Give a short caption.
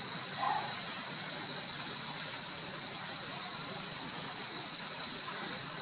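A steady, high-pitched insect drone.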